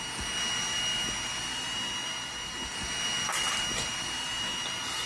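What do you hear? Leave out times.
Robot vacuum cleaner running.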